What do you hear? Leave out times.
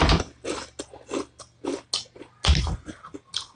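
A person chewing crunchy food close to the microphone in a run of irregular crunches.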